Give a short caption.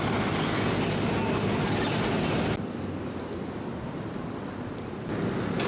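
Steady engine and street noise.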